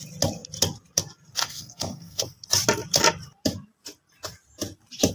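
Long wooden pestle pounding green chillies and garlic in a terracotta mortar: steady, separate thuds about two to three a second, crushing them into a spice paste.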